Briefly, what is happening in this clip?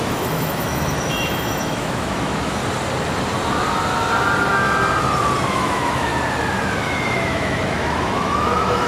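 Emergency vehicle siren wailing.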